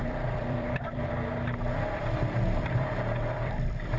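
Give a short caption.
Formula Offroad street-legal jeep's engine running hard, heard from inside the open roll-cage cockpit, with a steady deep drone and frequent knocks and rattles as the chassis crosses rough ground.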